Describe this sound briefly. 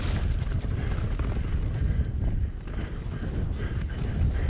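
Wind rushing over a GoPro's microphone on a mountain bike descending an enduro trail at speed, with a steady low rumble and frequent knocks and rattles as the bike runs over rough ground.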